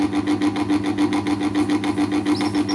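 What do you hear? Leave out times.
A steady machine hum runs throughout, with domestic chicks peeping in short high cheeps.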